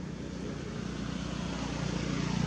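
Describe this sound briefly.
A motor vehicle driving past.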